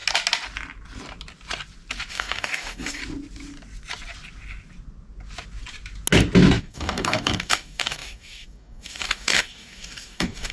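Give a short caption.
Plastic toy guns being handled and rummaged in a cardboard box: irregular clicks, knocks and rattles of hard plastic.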